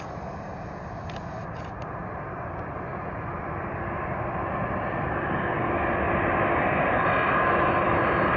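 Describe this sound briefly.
McDonnell Douglas MD-11 trijet's engines on final approach.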